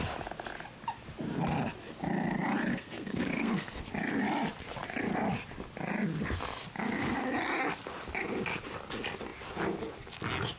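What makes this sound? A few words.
dog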